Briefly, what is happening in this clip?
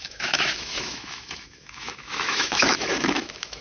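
Dry, fallen dipterocarp leaves (sabaeng and yang) crackling and rustling as gloved hands push through the leaf litter and pull up a small mushroom.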